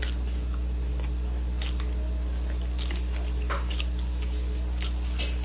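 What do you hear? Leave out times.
Close-miked chewing and mouth sounds from someone eating: scattered soft clicks and smacks.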